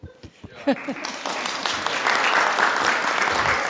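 A roomful of people applauding: the clapping starts about a second in, builds, then slowly tapers off.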